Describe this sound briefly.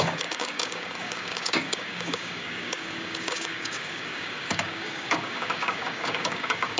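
Scattered metallic clicks, clinks and knocks as a coilover shock is handled and fitted into a car's rear suspension.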